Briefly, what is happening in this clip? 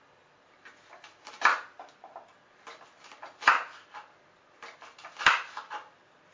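Kitchen knife slicing through star fruit onto a wooden chopping board.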